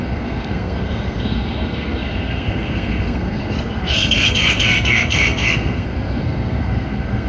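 A myna calling: a few faint high whistles, then about halfway through a quick run of about eight loud repeated notes lasting under two seconds. A steady low rumble runs underneath.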